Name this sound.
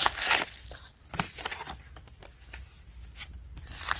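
mailer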